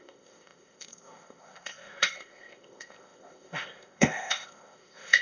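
Fork and knife clinking and scraping on a ceramic dinner plate while eating, several sharp clicks spread through the first half. A few louder sounds come near the end, among them a short voice sound.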